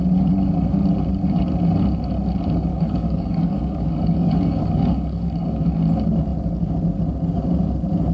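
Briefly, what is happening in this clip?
Bicycle rolling on a paved trail, heard through a handlebar-mounted camera.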